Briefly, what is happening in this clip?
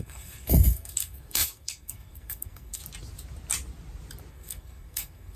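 Fingernails picking and scratching at the plastic wrap on a body-spray bottle: scattered sharp clicks and crinkles at irregular intervals.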